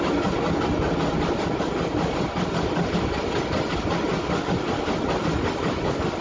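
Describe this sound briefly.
Steam hissing loudly from a standing steam locomotive, with regular puffs, cuts suddenly to the running noise of a passenger coach in a steam-hauled train: wheels rumbling and clattering on the track.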